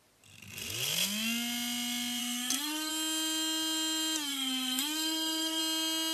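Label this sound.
electric motor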